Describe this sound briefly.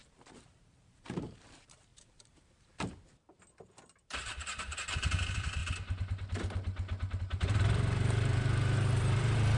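Firewood rounds being dropped one at a time into the bed of a Polaris Ranger utility vehicle.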